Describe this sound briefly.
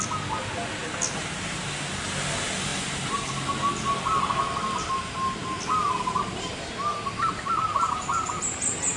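Zebra dove (perkutut) cooing in repeated phrases of quick, rippling notes, with high thin chirps now and then above it and a steady low background hum.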